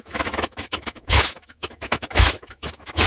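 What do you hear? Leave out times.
Recoil pull-starter on a Honda FourTrax 300 ATV being yanked again and again.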